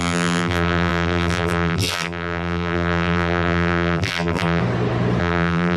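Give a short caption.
A steady low hum throughout, with three sharp plastic clicks as a Kinder Joy plastic egg is handled and snapped open.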